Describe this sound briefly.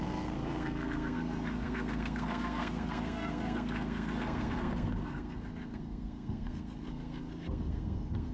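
Hand scraping and rubbing on the boat's wooden hull as it is cleaned for puttying, with a few knocks. A steady engine drone runs underneath.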